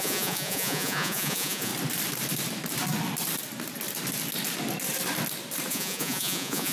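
Several beaded jump ropes slapping a wooden gym floor as people skip, with sneakers landing: many sharp, irregular clicking taps overlapping one another.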